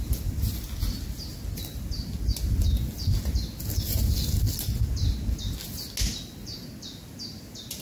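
A small bird calling over and over with short, high, falling chirps, about two a second, over an uneven low rumble. A single sharp click comes about six seconds in.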